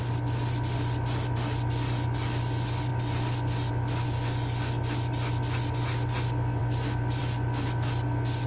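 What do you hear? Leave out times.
Paint spraying in many short hissing bursts as a small diecast van body is coated white, over a steady low hum.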